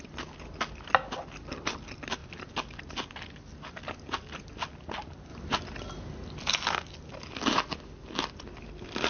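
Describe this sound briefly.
Close-miked eating sounds: chewing and crunchy bites of gyudon (beef rice bowl) and breaded fried shrimp.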